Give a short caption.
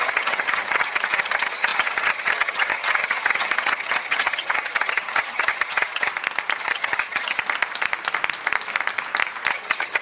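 Audience applauding, a sustained, even round of clapping.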